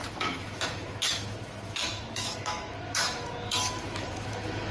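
Slotted metal spatula scraping and knocking against a metal kadhai as thick pumpkin sabzi is stirred, in irregular strokes about two a second.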